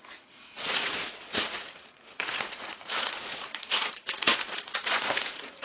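Thin plastic shopping bag crinkling and rustling as a hand rummages inside it, in irregular bursts of crackle with a brief lull about two seconds in.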